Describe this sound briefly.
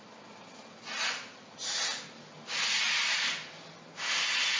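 A latex balloon being blown up by mouth: breaths blown into it one after another, first two short puffs.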